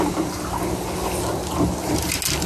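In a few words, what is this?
water splash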